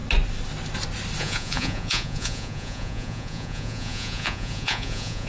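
Plastic back cover of a Microsoft Lumia 550 being pressed onto the phone, its clips snapping into place: several sharp, separate clicks a second or two apart.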